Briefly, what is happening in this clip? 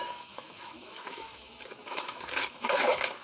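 Sewing machine stitching a zipper into a pocket opening, running in many short stop-start bursts as the seam is guided around the zipper.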